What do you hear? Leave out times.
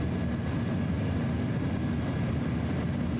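Cabin noise inside an Embraer E135 regional jet climbing out after takeoff: a steady, loud rumble of engines and airflow, with a low steady hum.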